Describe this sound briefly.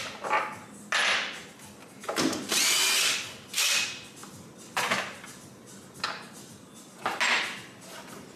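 Cordless drill-driver running in about eight short bursts, backing screws out of a wall-mount bracket.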